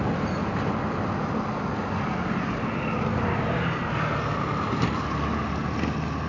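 Steady low engine rumble under a noisy outdoor background. A higher whine swells up through the middle and eases off again, with a single short click just after the middle.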